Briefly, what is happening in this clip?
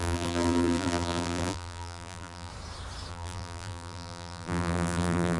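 Birds calling over a quiet background.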